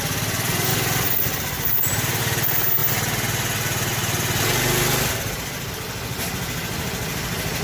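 A small engine running close by with a rapid, even pulse, growing louder for a moment around five seconds in and then easing off.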